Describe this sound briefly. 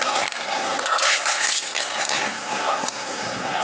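Inline hockey in play on a concrete rink: skate wheels rolling and scraping, sticks clacking sharply against the puck, each other and the boards, and players' voices calling out.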